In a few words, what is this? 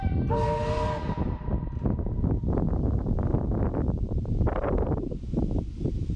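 steam whistle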